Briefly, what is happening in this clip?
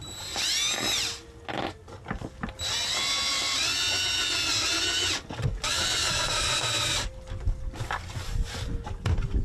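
Cordless drill/driver running in four bursts, its motor whining up to speed, driving screws with washers through foil-faced sound insulation into a boat's engine-room hatch panel. Short knocks and clicks come between the bursts.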